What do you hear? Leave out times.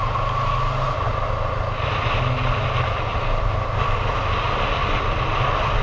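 Motorcycle engine, likely a Honda Hornet 750, running at a steady cruising speed with no big changes in revs, mixed with wind noise over the bike-mounted action camera.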